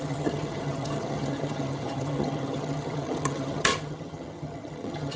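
Steady sizzle of chicken pieces frying in oil and whole spices heating in ghee in a pressure cooker, with one sharp click about four seconds in, after which the sizzle is briefly softer.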